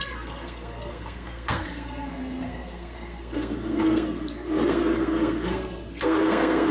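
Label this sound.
pouring water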